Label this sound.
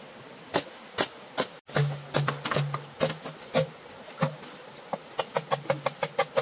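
knocks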